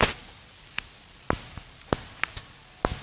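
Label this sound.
clicks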